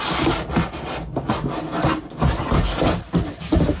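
Handling noise: a string of knocks and thuds with some rustling as things are picked up and moved, the loudest knock a little past the middle.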